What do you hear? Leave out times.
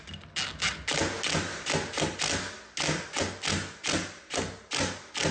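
Cordless driver pulsed slowly in short bursts, driving a threaded wall anchor into a drilled-out hinge-screw hole in a wooden door jamb.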